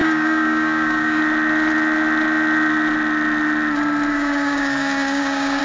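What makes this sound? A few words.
motorcycle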